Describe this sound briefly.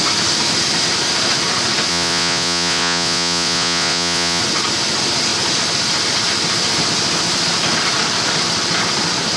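Diesel-driven multifunction chopper mill (mesin cacah) running steadily under load, a dense hissing grinding noise as dry crop waste is fed by hand into the hopper and milled to powder.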